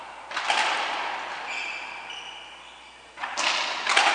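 Racquetball rally: sharp smacks of the ball off racquets and the court walls, each ringing on in the enclosed court's echo. There is one hit about half a second in, brief high squeaks in between, and a quick run of hits near the end.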